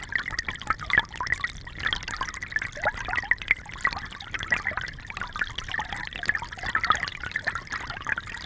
Indian Camp Creek, Foristell, Missouri, USA - Indian Camp Creek Hydrophone
A northern water snake curiously watched me make this hydrophone recording in Indian Camp Creek.